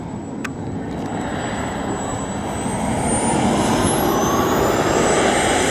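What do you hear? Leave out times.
Radio-control model jet's small gas turbine engine whining and rushing as the jet makes low passes.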